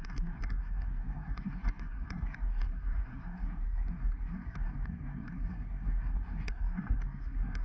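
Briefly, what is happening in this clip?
Rumble of a mountain bike riding over a dirt trail, picked up by a bike-mounted GoPro along with wind buffeting on its microphone, with frequent small clicks and rattles from bumps in the trail.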